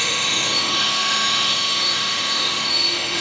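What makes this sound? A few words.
table saw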